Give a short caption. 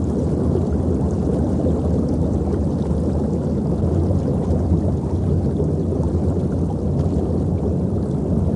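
Steady, muffled underwater ambience: an even low rumble with a faint low hum and no distinct events.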